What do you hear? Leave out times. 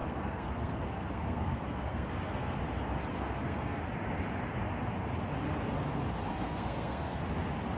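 Steady road-traffic noise from the multi-lane road below.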